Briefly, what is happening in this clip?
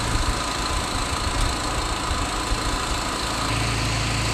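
A steady low mechanical hum, like a motor or fan running, with a few light clicks and knocks from parts being handled.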